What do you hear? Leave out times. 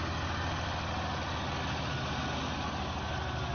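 Farmall 706 tractor engine running steadily at low speed as the tractor drives slowly.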